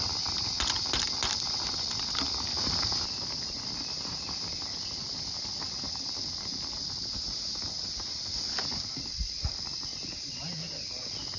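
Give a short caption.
A steady high-pitched drone of summer insects runs throughout.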